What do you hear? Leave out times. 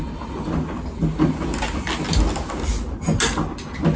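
Irregular clicks and knocks from a power wheelchair being driven and steered across a small room.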